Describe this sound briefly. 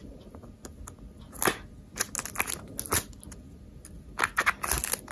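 Clear plastic wrapping on a cardboard product box being pierced, torn and peeled off, crinkling in short irregular bursts.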